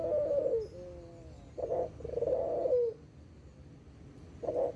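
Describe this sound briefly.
White Barbary dove (puter) cooing over and over.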